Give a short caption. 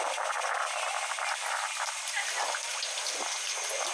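A carrot being rubbed against a rough concrete block to grate it: a rasping scrape in short strokes, with small crackling clicks.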